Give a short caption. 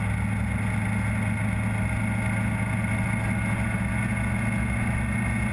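Motorcycle engine pulling away and climbing through the gears.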